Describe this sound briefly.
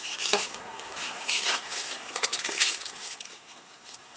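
A nylon-headed tyre bar being levered around a motorcycle wheel rim on a manual tyre changer, forcing a new tyre's bead over the rim: irregular creaks, scrapes and clicks of rubber and bar against the rim.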